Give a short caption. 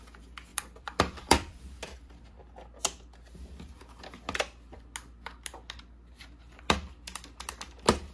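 Hands handling a plastic toy remote-control pickup truck and its hand-held remote: irregular clicks, taps and plastic knocks.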